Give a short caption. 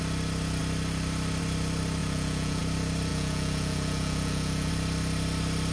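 Gas pressure washer engine running steadily with the spray gun's trigger released.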